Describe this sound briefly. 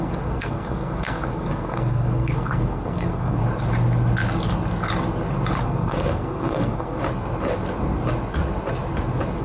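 A person chewing and crunching crispy fried fish, eaten by hand.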